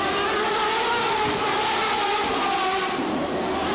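Indy race cars' turbocharged V8 engines running at speed as the cars pass on the circuit: a loud, steady, high engine note, several engine tones overlapping and shifting slightly in pitch as the cars go by.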